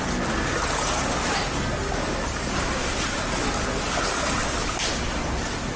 San Marco, Venezia, Italien - s. marco vallaresso
s. marco vallaresso, venezia
26 October 2009, 02:04